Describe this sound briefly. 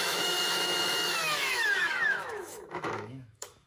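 Slow-speed cut-off saw for stainless trim switched on with its head raised and nothing under the blade.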